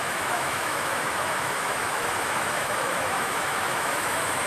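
Heavy monsoon rain falling steadily on a concrete railway platform and tracks, an even, unbroken hiss.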